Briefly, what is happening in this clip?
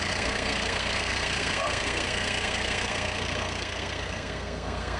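An engine idling steadily.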